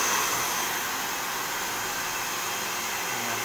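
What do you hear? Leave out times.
Handheld hair dryer running steadily, blowing cool air over straightened hair to finish it.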